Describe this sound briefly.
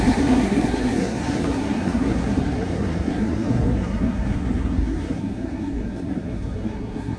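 A Tatra T3 tram pulling into a stop on wet rails.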